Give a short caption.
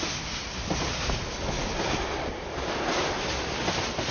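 Freight train wagons, carrying lorry semi-trailers and tank cars, rolling past close by: a steady rush of wheels and air with a constant clatter of wheels over the rails.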